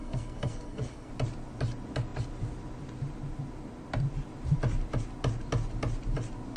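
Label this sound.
computer keyboard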